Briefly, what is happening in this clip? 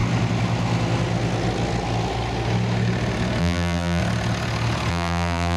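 Engines of vintage tractors, grey Fergusons and a red David Brown, running steadily as they drive past one after another.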